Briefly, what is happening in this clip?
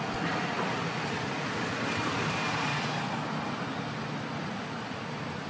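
Steady road traffic: the engines of passing vehicles running in a continuous roar.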